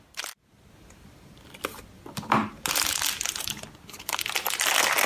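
Shiny foil toy wrapper being torn open and crumpled in the hands. After a quiet start with one short click, crinkling and tearing begin about halfway through, pause briefly, then carry on.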